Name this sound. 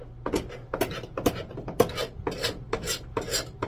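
rasp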